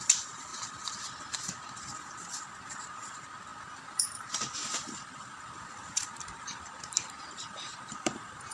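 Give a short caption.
Craft paper and a pen being handled.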